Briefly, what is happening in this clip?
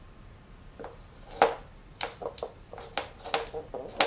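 A small dog gnawing and knocking a chew bone about on a hardwood floor: many sharp clicks and knocks of teeth and bone on wood, coming in irregular clusters.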